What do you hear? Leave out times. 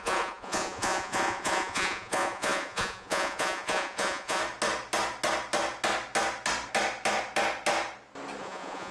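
Hammer striking wood framing.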